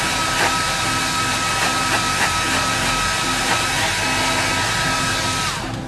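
Handheld pet blow dryer running, a steady rush of air with a whine, blowing through a dog's long coat. Near the end it winds down, its whine falling away as it is switched off.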